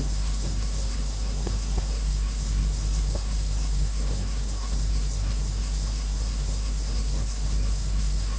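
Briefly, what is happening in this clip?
Steady low electrical mains hum with hiss, from a blank stretch of old videotape, with a few faint scattered clicks.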